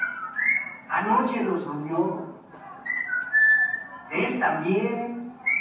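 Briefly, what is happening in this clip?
Film soundtrack: short whistled phrases answering short bursts of a voice in turn.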